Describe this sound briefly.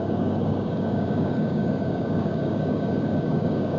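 Steady cabin drone of a turboprop airliner in flight, its propeller and engine noise heard from inside the cabin.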